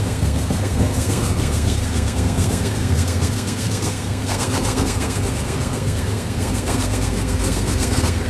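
Crayon scribbling back and forth on paper as an area is coloured in: a faint, continuous scratchy rubbing over a steady low hum.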